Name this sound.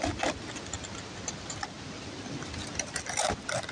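paper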